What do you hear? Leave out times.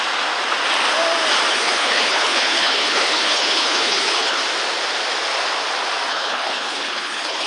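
Sea surf washing up and back over a pebble beach.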